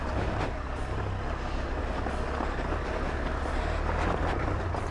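KTM 390 Adventure's single-cylinder engine running steadily under way off-road, with a haze of trail noise and a few short knocks.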